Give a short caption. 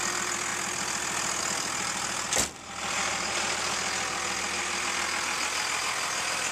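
Pickup truck engine idling steadily.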